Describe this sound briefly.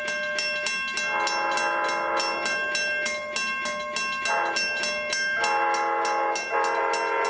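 An Amtrak train rushing past at speed.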